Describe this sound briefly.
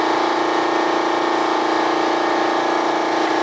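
Steady machine hum made of several held tones over a hiss, unchanging in level.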